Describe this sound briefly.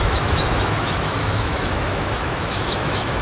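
Outdoor ambience: small birds chirping now and then over a steady low rumble.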